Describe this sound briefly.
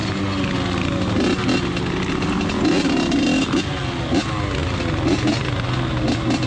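Off-road vehicle engine running under way, its pitch rising and falling continually as the throttle is opened and closed.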